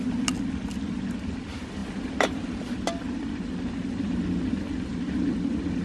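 A steady low rumble, with a few sharp clicks and cracks in the first half as hands work at a plate of food. The loudest click comes about two seconds in, and a later one rings briefly, like glass touching a plate.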